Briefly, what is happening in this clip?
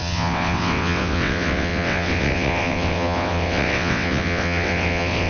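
Thunder Tiger Raptor E700 electric RC helicopter in fast freestyle flight: the rotor blades whoosh over the motor's steady whine.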